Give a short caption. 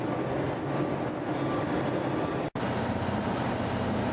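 Sleeper express train running, heard from inside a passenger coach: a loud, steady rumble of wheels on rail with some wheel squeal.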